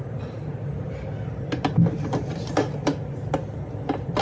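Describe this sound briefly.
Hard plastic clicks and knocks as the Frunuts food dehydrator's plastic lid is set on its stacked trays and pressed into place.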